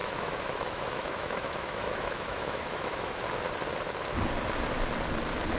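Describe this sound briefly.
Heavy rain falling steadily and pattering on a tent's fabric.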